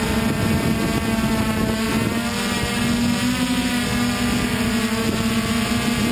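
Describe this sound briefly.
DJI Flame Wheel F450 quadcopter's four brushless motors and propellers running in flight.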